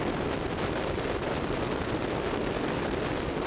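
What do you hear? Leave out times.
A car cruising at a steady speed: a constant rush of wind and road noise that does not change.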